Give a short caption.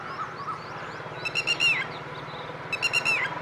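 Red-wattled lapwing calling repeatedly.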